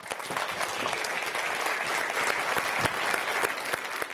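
Audience applauding: dense, steady clapping that starts as the talk ends.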